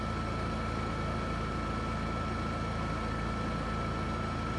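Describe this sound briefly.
Honda EU7000is inverter generator's single-cylinder engine running steadily under a light load of about 350 VA, with a steady high whine over the engine note.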